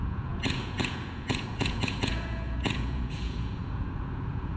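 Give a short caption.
Novritsch SSP18 airsoft pistol, running on HPA (high-pressure air), firing single shots.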